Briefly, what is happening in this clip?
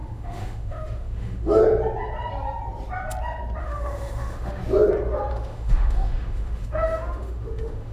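Shelter dogs barking and howling.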